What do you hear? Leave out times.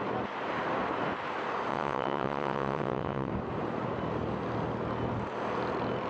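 Motorcycle running steadily on the move, with a constant rush of air and road noise.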